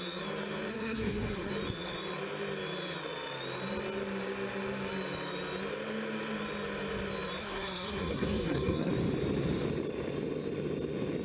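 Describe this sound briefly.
Electric motors and propellers of an FPV multirotor drone, heard through its onboard camera: a buzzing hum whose pitch keeps rising and falling with the throttle.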